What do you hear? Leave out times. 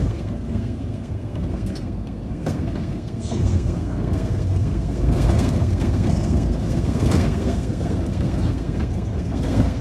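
City bus heard from on board while driving: a steady low engine drone and road rumble.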